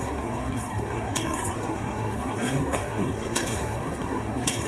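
Egg-battered broccoli frying in oil in a skillet, a steady sizzle, with a few light clinks of a metal fork against the pan as the pieces are turned to brown on both sides.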